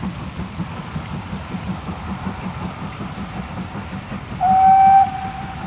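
GWR Manor-class 4-6-0 steam locomotive 7820 Dinmore Manor working with a steady rhythmic exhaust beat. About three-quarters of the way in it gives a short whistle blast, loud at first and then trailing off.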